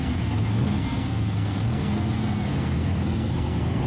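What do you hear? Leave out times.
BMW E39 M5's V8 engine running at low revs as the car creeps away.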